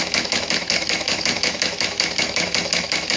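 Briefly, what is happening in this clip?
Homemade solenoid engine running.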